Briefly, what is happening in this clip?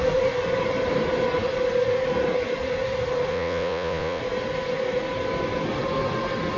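Brushless motors and propellers of a 7-inch FPV quadcopter whining at a steady pitch over rushing wind and prop wash.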